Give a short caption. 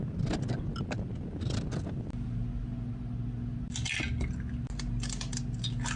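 Kitchen prep: a knife cutting cherry tomatoes on a plastic cutting board in a string of light taps. Later eggs are cracked into a glass cup.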